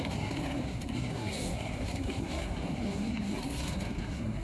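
Outdoor city street ambience: a steady low rumble of traffic, with a brief low hum a little past the middle.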